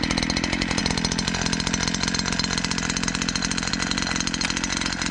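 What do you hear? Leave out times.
Petrol brush cutter with a nylon-line trimmer head running at idle.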